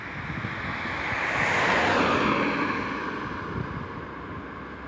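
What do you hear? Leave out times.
A road vehicle driving past.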